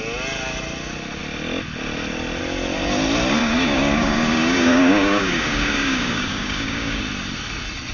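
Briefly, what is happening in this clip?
Motocross bike engine heard from on board, pulling away in a quick series of rising revs as it shifts up.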